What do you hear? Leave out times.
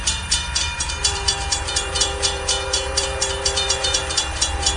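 CSX freight train at a grade crossing.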